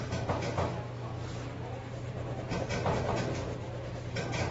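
Turquoise coloured pencil scratching on sketchbook paper as it fills in a drawn eye, in three short spells of strokes. A low steady hum runs underneath.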